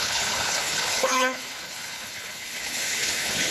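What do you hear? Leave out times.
Volvo log truck running as it moves.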